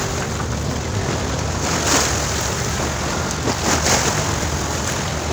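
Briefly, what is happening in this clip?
Small waves washing onto a flooded shore, with wind buffeting the microphone.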